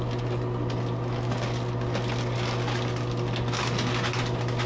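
Thin plastic hydro-dip film crinkling and rustling as it is handled and laid onto the water, in short scattered crackles, clustered about two seconds in and again near the end, over a steady low hum.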